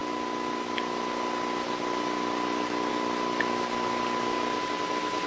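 Steady hiss with a thin, high, steady tone and a low hum under it, unchanging throughout: the background noise of an old videotape recording, with no other sound.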